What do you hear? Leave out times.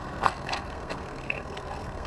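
Bike-mounted camera rattling in its mount as the bicycle jolts over bumps.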